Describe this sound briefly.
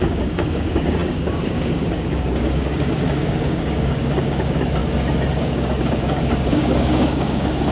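Heavy diesel mining machinery running with a loud, steady low drone: a Cat 6020 hydraulic excavator digging coal.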